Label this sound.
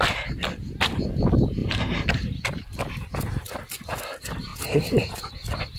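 footsteps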